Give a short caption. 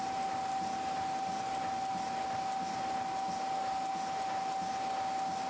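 Tymi Ustar-102 UV spot coating machine running, a steady whine over a loud, even rush of air and machinery.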